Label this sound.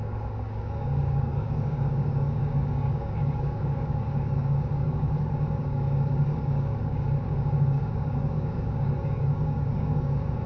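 boat engine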